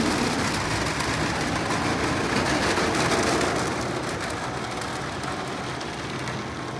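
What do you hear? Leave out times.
Peco wrap brush spinning its long cloth strips against the front and hood of a pickup truck, rubbing in polish.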